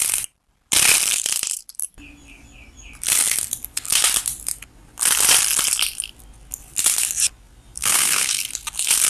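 Dried clay shells cracking and crumbling as hands squeeze them, in repeated bursts of crackling about a second apart.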